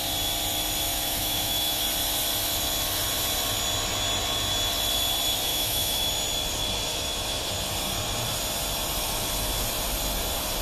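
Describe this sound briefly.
Steady mechanical hum with several fixed tones and a high hiss, unchanging throughout.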